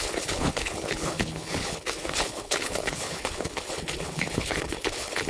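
Footsteps on a forest floor of dry leaf litter and twigs, irregular steps with a few sharper clicks.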